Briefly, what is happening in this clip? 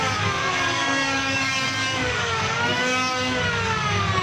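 Electric wood planer's motor running loud and whining. Its pitch sinks and climbs back up a couple of times.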